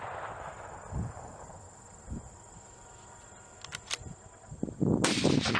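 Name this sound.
rifle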